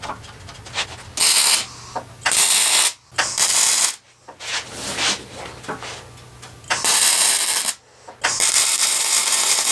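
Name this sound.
metalworking tools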